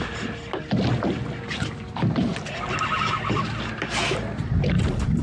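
Water slapping and lapping against the hull of a small fishing boat, with scattered knocks and handling noises.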